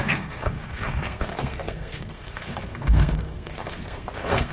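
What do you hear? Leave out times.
Rustling and handling noise as someone moves close to the microphone.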